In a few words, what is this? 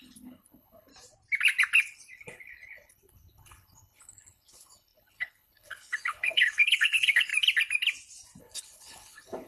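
bulbul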